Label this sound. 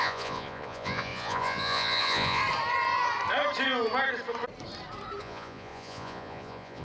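crowd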